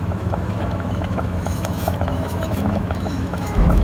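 Mango chutney in sugar syrup simmering in a pot, with small bubbles popping in scattered ticks. A low thump comes near the end.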